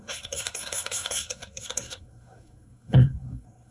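A wide watercolour brush scrubbing quickly back and forth across textured watercolour paper to wet it, in a rapid scratchy run of strokes for about two seconds. About three seconds in there is a single thump.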